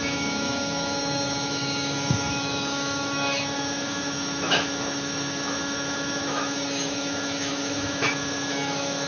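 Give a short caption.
Electric power tool motor running at a steady speed, a constant hum, with a few short knocks through it.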